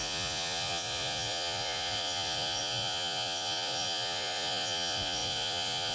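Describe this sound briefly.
A CNC router's 4.5 kW HQD spindle running at speed while its bit carves into a wooden block, giving a steady high hiss and whine that keeps up throughout.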